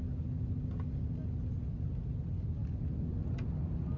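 Cabin noise inside an L0 series superconducting maglev running at about 400 km/h: a loud, steady low rumble, with a faint steady hum that stops about halfway through.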